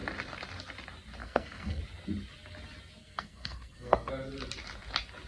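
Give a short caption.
Soft, fresh chalk blocks being crushed and crumbled in the hand, giving faint, irregular crunching and crackling with a few sharper snaps.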